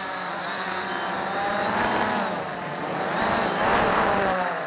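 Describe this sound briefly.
Quantum Nova quadcopter's electric motors and propellers whining, heard up close from its onboard camera, the pitch rising and falling as the throttle changes.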